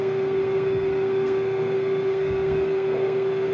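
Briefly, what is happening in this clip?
2004 Ganesh GT 1850 CNC lathe running under power: a steady hum with one strong even whine over machine noise.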